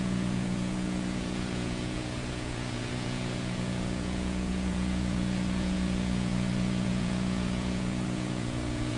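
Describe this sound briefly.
Steady electrical hum and buzz with hiss, unchanging throughout: mains hum on the soundtrack of an old videotape transfer rather than any sound from the scene.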